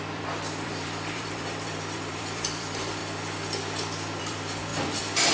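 Wire whisk working a butter sauce in a stainless steel saucepan, with faint scattered clinks of metal on metal over a steady low hum. Near the end comes one loud, sharp clatter.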